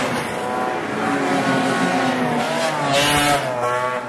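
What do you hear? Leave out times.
Several vintage racing snowmobiles' two-stroke engines running at high revs as the sleds race past one after another. Their pitches overlap, and each rises and falls as a sled goes by.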